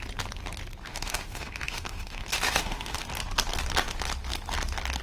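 Small clear plastic accessory bag crinkling as it is handled, in short irregular crackles that are thickest around the middle.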